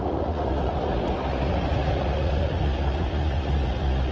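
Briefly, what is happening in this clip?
Pickup truck engines running as the vehicles drive slowly up, a steady low rumble.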